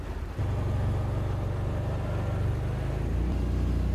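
Engine of a small motorised craft running steadily on the water, its hum dropping lower about three seconds in as the throttle eases.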